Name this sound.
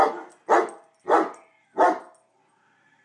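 dog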